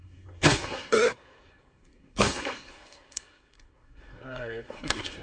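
Three loud gunshots at a shooting stage, about a second, a second and a half and nearly two and a half seconds in. A voice starts near the end.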